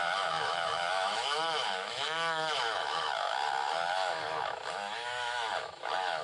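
Dremel rotary tool cutting into the ATV's plastic body panel, its high whine dipping and rising in pitch again and again as it is worked into the plastic.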